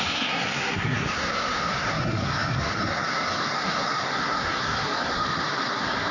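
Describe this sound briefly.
Muddy floodwater pouring in sheets over a stepped masonry dam spillway, a steady, loud rush of falling water: the reservoir is full and overflowing. Low gusts of wind on the microphone swell now and then.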